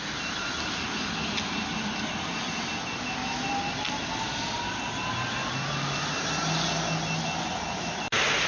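Street traffic passing, with an electric vehicle's motor whine rising steadily in pitch over about three seconds as it pulls away, and a faint high beeping through the first half.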